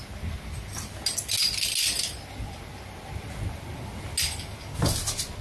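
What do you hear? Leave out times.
A few faint metallic clinks and clicks in small clusters, from a steel pizza-cutter wheel cutting and being set to a sheet of dough on a plastic-covered table.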